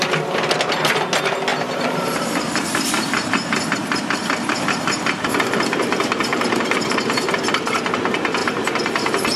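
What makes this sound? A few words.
construction machinery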